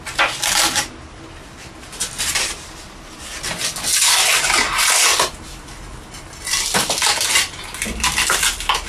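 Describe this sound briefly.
Old paper wallpaper being ripped off a wall by hand.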